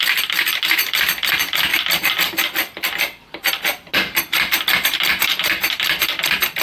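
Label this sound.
clicking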